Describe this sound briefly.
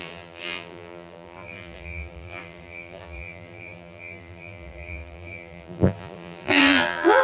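A woman breathing hard through her mouth and nose against the burn of very hot sauce: two short sniffs or puffs early on.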